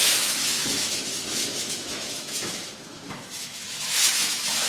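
Rustling and rubbing handling noise, loudest at the start and dying away about three seconds in, with louder handling noise and faint knocks again near the end.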